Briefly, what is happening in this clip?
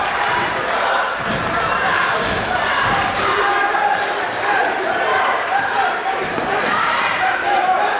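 Basketball game sounds in a gym: a ball bouncing on the hardwood floor amid many overlapping voices shouting from players, benches and crowd, echoing in the large hall.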